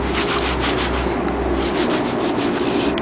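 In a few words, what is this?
footsteps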